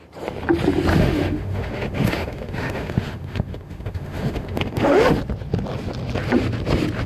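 A zipper being pulled open in several scratchy strokes, with fabric rustling and handling noise as hands work at clothing or a bag right by the phone.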